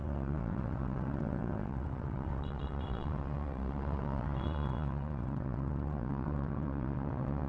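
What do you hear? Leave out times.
Motorcycle engine running on the move at road speed, picked up by a camera mounted on the bike.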